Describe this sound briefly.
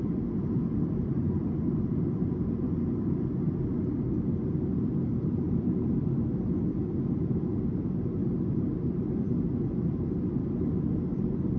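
Steady cabin noise inside a Boeing 737: a low, even rumble of engines and rushing air that holds constant.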